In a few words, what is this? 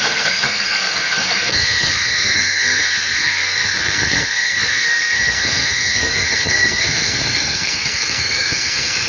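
hammer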